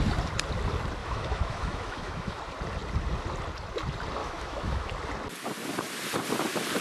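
Wind buffeting the microphone over the rush of river water. About five and a half seconds in the low rumble cuts out suddenly, leaving a brighter hiss of water with small ticks.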